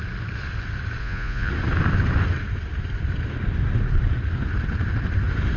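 Wind rushing over a skydiver's helmet-camera microphone during parachute descent under canopy: a steady low rumble with a higher hiss that swells briefly about two seconds in.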